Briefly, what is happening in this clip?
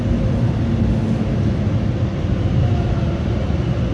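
Interior of a TTC Line 2 subway car slowing into a station: steady rumble and running noise, with a motor whine that falls in pitch as the train brakes.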